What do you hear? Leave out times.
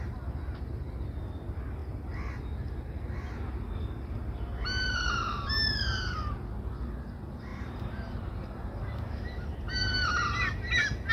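Red-naped ibis (Indian black ibis) calling with loud, nasal, honking calls.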